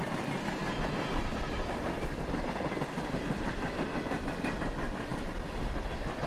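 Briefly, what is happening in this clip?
Covered hopper cars of a long freight train rolling past: a steady rumble and clatter of wheels on rail.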